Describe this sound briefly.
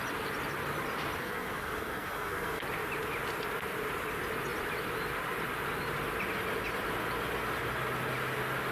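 Crows cawing: about six short scattered caws over a steady background hum.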